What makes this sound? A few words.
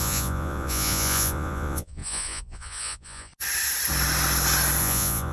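airbrush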